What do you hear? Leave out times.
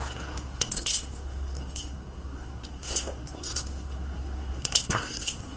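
Bangles on the wrists jingling and clinking in short bursts, several times, as the hands hand-stitch and handle a fabric-covered cardboard panel.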